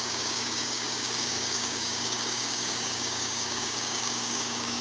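Motorised groundnut (peanut) shelling machine running steadily while peanuts are fed into its hopper: a steady hum under a hiss.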